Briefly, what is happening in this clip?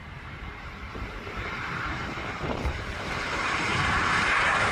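Airbus A320 jet airliner on final approach with gear down, passing low overhead.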